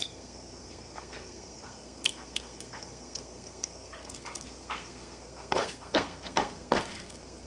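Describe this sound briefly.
Food preparation at glass mixing bowls: seasonings poured in, raw chicken pieces dropped in and handled, and a metal measuring spoon scooping rice flour.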